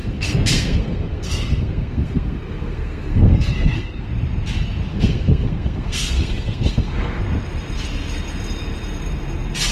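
Crane boom-hoist winch running as the boom is lowered, a steady low rumble with repeated high metallic squeals from the wire-rope drums and sheaves. A louder swell of rumble comes about three seconds in.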